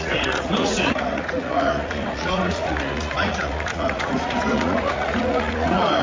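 A public-address announcer speaking over stadium loudspeakers, with a steady low hum underneath.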